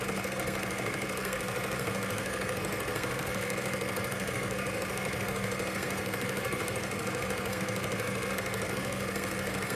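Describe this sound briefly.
ZSK multi-needle commercial embroidery machine running steadily as it stitches a design into fabric.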